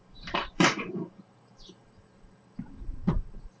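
Handling noise as the power to a small ATtiny85 breakout board is unplugged and reconnected: a sharp knock or rustle about a second in, then a low rub ending in a sharp click a little after three seconds.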